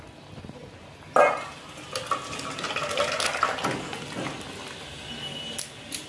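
A metal kadai of curry being emptied into a steel bowl: one loud metal clank about one and a half seconds in, then a few seconds of scraping and clatter of metal on metal as the curry is tipped and scraped out.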